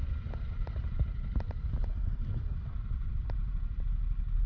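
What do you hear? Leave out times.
CFMOTO CForce ATV engine running steadily at low speed on a rough, rocky descent.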